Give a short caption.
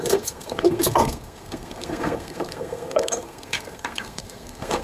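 Brass Optimus Svea camping stove and its case being unpacked and handled on a wooden plank bench: irregular clicks, knocks and light metal clinks.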